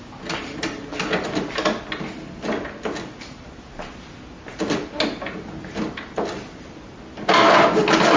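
Canon Pixma iX6820 inkjet printer's mechanism working as a print job starts: a run of irregular clicks and short motor whirs, then a louder clattering whir for over a second near the end.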